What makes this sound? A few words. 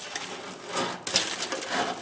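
debris rustling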